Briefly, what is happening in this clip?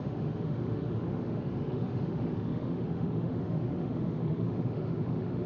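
Steady in-cabin road, tyre and wind noise of a Chevrolet Cobalt cruising at about 130 km/h on a motorway, with the engine's hum underneath.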